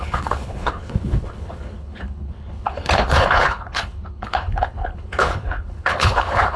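A Cane Corso nosing and pawing at an Outward Hound Nina Ottosson Dog Brick plastic treat puzzle, giving scattered clicks and knocks from the plastic covers and tray. Louder scuffling bursts come about halfway through and again near the end.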